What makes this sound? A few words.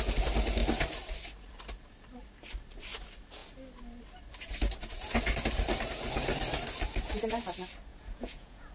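treadmill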